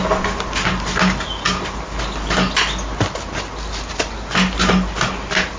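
Large flat hake brush dragged and dabbed across wet watercolour paper: a run of short, irregular scratchy strokes over a faint low hum.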